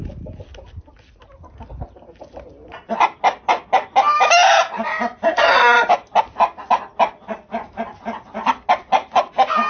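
Chickens clucking in a rapid run of short calls, several a second, that begins about two and a half seconds in, with three longer, louder calls mixed in. A brief low rumble comes at the start.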